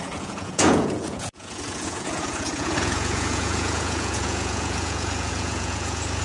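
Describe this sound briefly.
Tractor diesel engine running steadily at idle.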